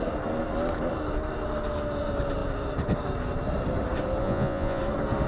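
Sur Ron Light Bee X electric dirt bike at speed: a steady electric motor and drivetrain whine that wavers slightly with the throttle, over wind and tyre rumble on the gravel track.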